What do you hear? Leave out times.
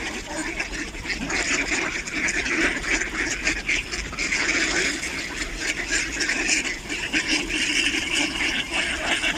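A large flock of mallards quacking continuously, with water splashing as they swim and feed in open water.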